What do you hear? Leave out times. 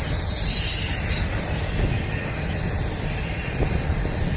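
A long intermodal freight train of loaded trailer and container cars rolling past with a steady low rumble of wheels on rail.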